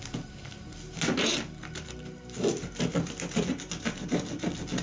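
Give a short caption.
Box cutter blade scraping along and slitting the packing tape on a cardboard box seam.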